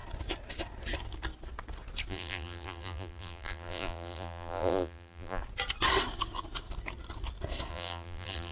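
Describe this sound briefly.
Close-miked chewing of beef-tendon meatballs and glass noodles, a steady run of wet mouth clicks and smacks with crunchy bites.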